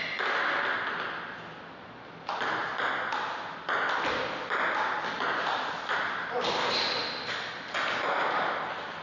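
Table tennis ball clicking off bats and table in a rally, each hit ringing on in a reverberant hall. Two hits, a pause, then a quick run of about a dozen hits that ends near eight seconds in.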